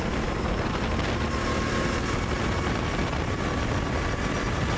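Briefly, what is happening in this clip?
Go-kart engine running hard down the straight, heard from the driver's seat.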